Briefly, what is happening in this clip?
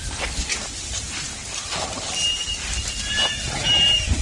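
Horses whinnying.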